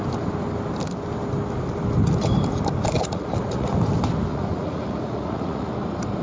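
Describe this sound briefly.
Street traffic at a city intersection: a steady hum of cars going by.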